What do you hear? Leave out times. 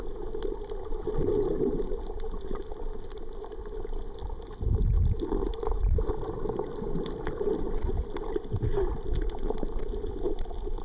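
Muffled water noise picked up by a camera held underwater: a steady low gurgling swish.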